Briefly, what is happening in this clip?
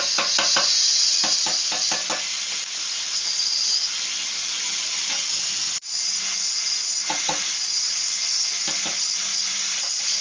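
Handheld electric angle grinder cutting metal: a loud, steady hiss from the disc.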